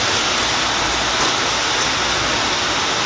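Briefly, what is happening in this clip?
Strips of dough deep-frying in a pot of hot vegetable oil: a steady sizzling hiss with no breaks.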